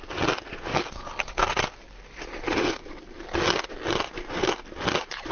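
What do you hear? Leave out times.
Biting and chewing a block of reshaped, packed powdery ice close to a clip-on microphone: dense, continuous crunching and crackling with many small crisp snaps.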